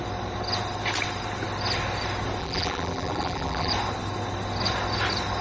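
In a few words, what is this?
cricket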